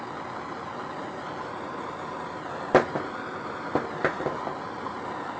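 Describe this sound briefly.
Handheld gas torch burning with a steady hiss while its flame lightly warms a tube on the engine block. A few sharp knocks come through.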